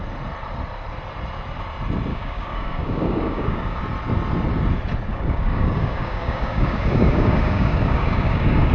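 Honda Foreman 520 ATV being ridden, its single-cylinder engine running under wind noise on the microphone, the whole sound growing steadily louder.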